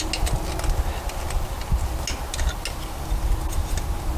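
Pliers clicking and ticking against a stuck, thread-seized air-cleaner stud on a carburetor as it is worked loose, over a steady low rumble. A louder rattle comes near the end.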